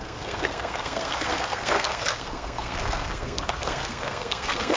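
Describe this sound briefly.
Low steady rumble of a passing container ship under outdoor wind and water noise, with many short high ticks scattered throughout.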